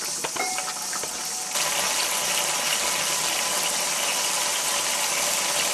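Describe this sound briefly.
A few light clicks of a spatula against the pan as the curry is stirred.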